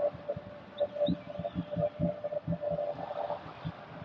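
Football stadium crowd noise with drums beating in the stands, irregular low thumps several times a second, under a held note that comes and goes.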